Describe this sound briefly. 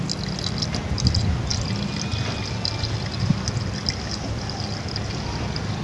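Engine flush poured from a can into the oil filler opening of a Toyota 2KD-FTV diesel engine.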